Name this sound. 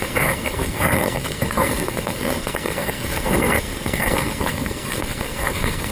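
footsteps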